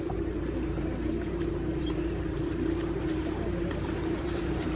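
Canal tour boat's engine running steadily: a constant low rumble with a steady droning hum.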